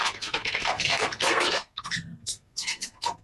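Plastic packaging bags crinkling as they are handled: a dense crackle for about two seconds, then a few short separate crackles.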